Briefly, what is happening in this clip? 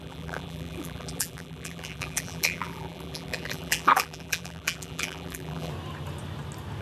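Metal cutlery clinking against a ceramic plate and mug.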